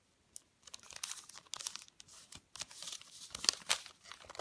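Sheet of origami paper crinkling and crackling as fingers press and adjust its accordion pleats: irregular papery crackles starting about a second in, loudest a little before the end.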